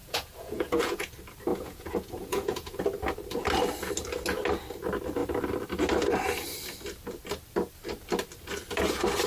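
Small irregular clicks and scrapes of plastic and metal parts as the cardan driveshaft of a WPL B-36 Ural RC truck is worked onto the rear axle's splined input shaft, a tight fit. The sharpest click comes about three and a half seconds in.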